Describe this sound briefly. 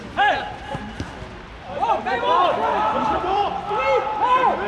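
Footballers shouting and calling to one another on the pitch in several bursts, with occasional thuds of the ball being kicked.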